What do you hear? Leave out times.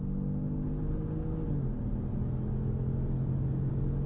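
2018 Kia Stinger GT's twin-turbo 3.3-litre V6 driven hard on a racetrack.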